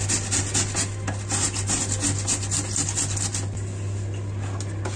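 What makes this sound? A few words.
scraping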